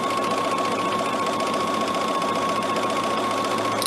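Bernina sewing machine stitching steadily through cotton patchwork at an even speed, with a constant whine over the stitch rhythm. It stops with a sharp click near the end.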